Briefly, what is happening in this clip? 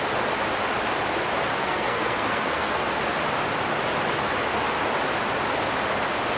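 Steady rush of glacial meltwater flowing over rocks, an even noise with no breaks or separate drips.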